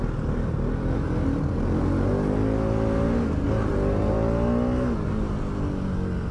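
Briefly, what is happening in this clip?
Bajaj Pulsar NS200 motorcycle engine under way.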